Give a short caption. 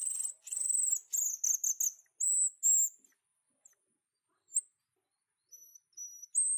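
Asian glossy starling singing: a long run of high whistles, chirps and rapid clicking chatter, delivered in bursts with short pauses between them.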